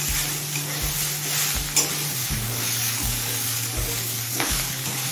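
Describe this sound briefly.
Metal spatula stirring and scraping flat beans, shrimp heads and fried onions around a metal kadai, with repeated scrapes over a steady sizzle of frying.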